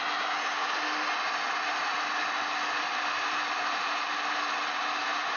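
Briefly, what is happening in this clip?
Electric heat gun running steadily: a constant rush of blown air with a steady hum under it.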